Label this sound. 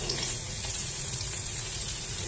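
frying food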